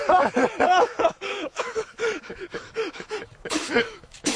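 People laughing in quick, short bursts, with two sharp breathy hisses near the end.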